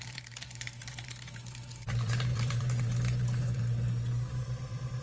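Heavy-duty paper shredder, rated for credit cards and CDs, running with a steady motor hum while its cutters crunch and crackle through a PET plastic pop bottle. About two seconds in the motor hum gets suddenly much louder and stays loud.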